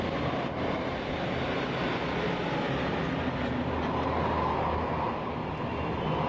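Diesel street tram running along its track: a steady engine drone mixed with the rumble of wheels on rail.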